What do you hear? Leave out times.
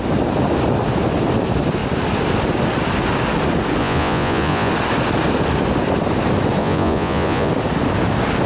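Steady wind buffeting the microphone over breaking surf and waves washing up the beach.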